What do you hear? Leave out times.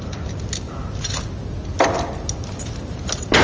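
Small metallic clicks and rattles of a traditional padlock being picked.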